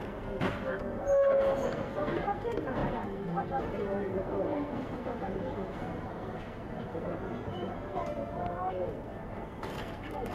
Centrum Handlowe Turzyn, Szczecin, Poland
Ambiance in supermarket.
29 September 2010